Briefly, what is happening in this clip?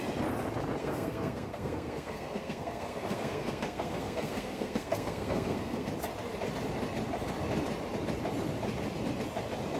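Indian Railways WAG5 electric locomotive hauling a rake of empty passenger coaches past at speed.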